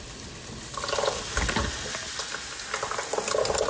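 Thick tomato sauce scraped out of a tin can with a spatula and glopping into a hot pot of cooking ground beef. It starts about a second in as soft, irregular scrapes and clicks, with a dull thump a little before two seconds in.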